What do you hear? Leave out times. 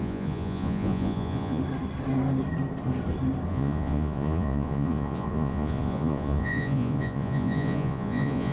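Stockholm Tvärbanan light-rail tram running along its track, with a steady rumble of wheels and motors and scattered knocks from the track.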